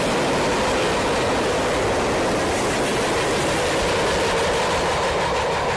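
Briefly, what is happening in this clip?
Loud rolling of freight cars, covered hoppers and tank cars, passing close by.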